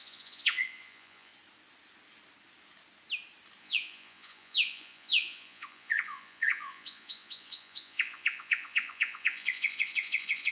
jubilant nightingale, south Estonia
had to record this nightingale as it is singing for days now
Põlva County, Estonia